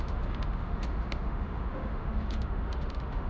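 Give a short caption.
Cat eating dry kibble from a metal dish: an irregular run of small crisp clicks and crunches as it chews. Underneath, a steady low rumble of city traffic.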